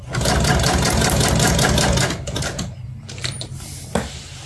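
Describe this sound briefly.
Industrial sewing machine top-stitching a seam in a vinyl seat panel, running in about six short bursts of fast, even stitching.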